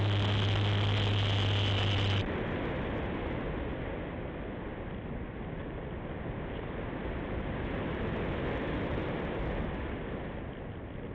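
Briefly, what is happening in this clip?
Airflow rushing over an onboard camera microphone on an RC glider in flight, a loud steady rush.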